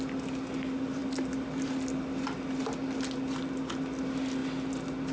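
Thick mashed potatoes being scraped out of a stainless steel saucepan into a serving bowl: faint soft squishing with a few light clicks, over a steady hum.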